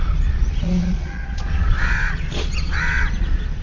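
A bird calling twice, about a second apart, over a steady low rumble.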